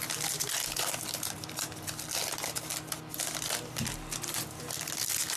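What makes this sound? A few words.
card pack wrapper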